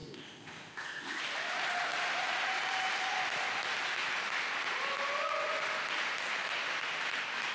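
Congregation applauding: the clapping builds in about a second in and keeps going steadily, with a few voices calling out over it. A held tone fades out at the start.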